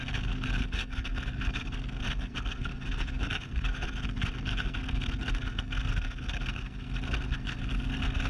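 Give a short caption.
Cruiser motorcycle engine running at road speed from the rider's seat, with a steady rush of wind.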